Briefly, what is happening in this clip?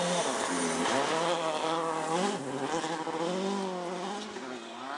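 Citroën C4 WRC rally car's turbocharged 2.0-litre four-cylinder engine revving hard on gravel, its pitch climbing and dropping again and again through gear changes and lifts.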